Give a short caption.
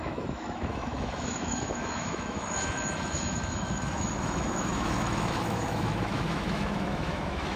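IAR 330 Puma twin-turbine military helicopter flying low overhead, its rotor and engines a steady loud roar.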